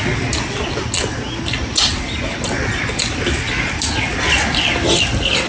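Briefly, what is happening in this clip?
Eating by hand from metal plates: fingers mixing rice and curry, with a few sharp clicks against the plates.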